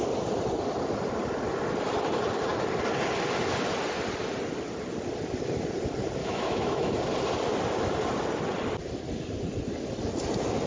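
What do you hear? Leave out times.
Ocean surf breaking and washing up a sandy beach. The rush swells and ebbs in slow surges, about five or six in all, as each wave breaks and its foam slides up the sand.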